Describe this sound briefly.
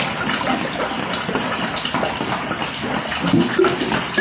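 Water being poured from a metal bottle into a drinking glass: a steady splashing trickle.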